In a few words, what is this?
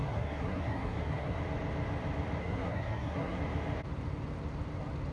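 vehicle engine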